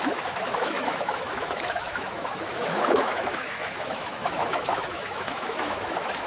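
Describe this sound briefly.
Water trickling and lapping steadily, dotted with small drips and splashes.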